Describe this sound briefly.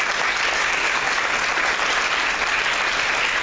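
Audience applauding steadily, a dense sustained clapping from many hands.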